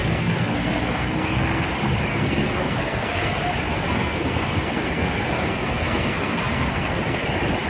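Muddy floodwater from an overflowing stream rushing and churning past, a loud, steady rushing noise.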